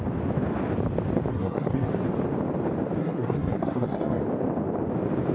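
Steady wind rushing over the camera microphone of a bicycle descending at about 22 to 26 mph.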